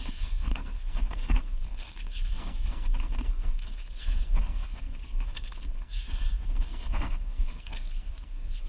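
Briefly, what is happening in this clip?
Short shovel digging into packed wet sand and mud of a clam bed: irregular chopping and crunching strokes.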